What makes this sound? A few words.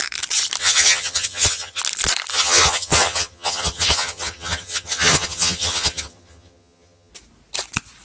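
card pack wrapper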